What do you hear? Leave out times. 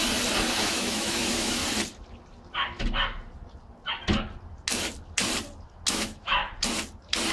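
Garden hose spray wand shooting water against a glass door.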